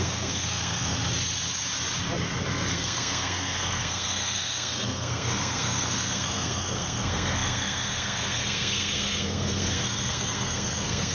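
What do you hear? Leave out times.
Standing steam locomotive letting off steam: a loud, steady hiss over a low, even hum.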